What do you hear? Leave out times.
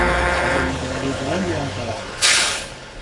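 A vehicle horn gives two steady blasts.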